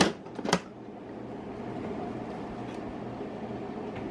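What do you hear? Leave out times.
A few sharp plastic clicks and knocks.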